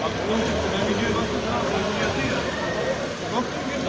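Indistinct voices of people talking in the background, no clear words, over a steady low hum.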